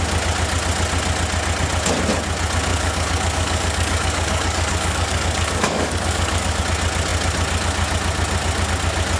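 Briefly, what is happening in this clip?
Tractor's diesel engine running steadily with an even pulsing beat, powering a firewood splitter.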